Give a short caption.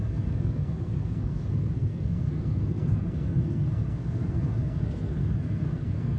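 Steady low rumble of engine and airflow noise inside the cabin of a Boeing 777-300ER airliner descending on final approach.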